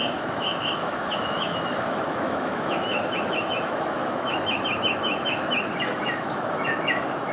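A songbird singing series of short, high repeated notes and quick trills over a steady background rush of noise.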